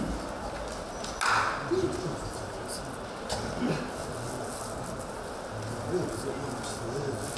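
A single sharp handclap from a standing monk debater, about a second in, loud and ringing briefly against faint low murmuring voices.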